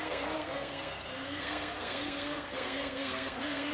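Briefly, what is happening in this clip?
Sport quad (ATV) engine revving up and down during wheelie stunts on asphalt.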